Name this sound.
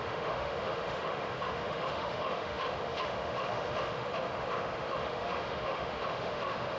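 steam locomotive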